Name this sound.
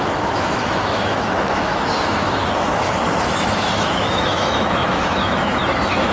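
outdoor ambience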